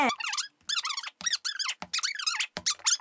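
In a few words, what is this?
squeak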